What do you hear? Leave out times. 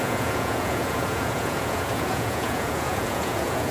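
Torrential rain pouring steadily, a dense even hiss with no separate drops or impacts standing out.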